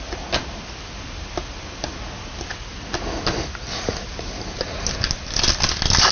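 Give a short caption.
A few faint clicks of trading cards being handled.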